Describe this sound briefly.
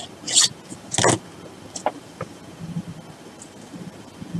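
Paper card stock being handled on a craft table: soft paper rustles and a few light clicks.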